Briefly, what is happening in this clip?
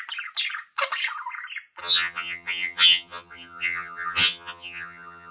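Budgerigars chattering: a rambling warble of soft chirps and squawks, punctuated by sharp, high single chirps, with a few brief lulls.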